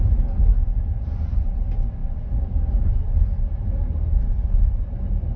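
Cabin noise of the Wolmi Sea Train tourist monorail running along its elevated guideway: a steady low rumble with a faint steady whine and a few light clicks.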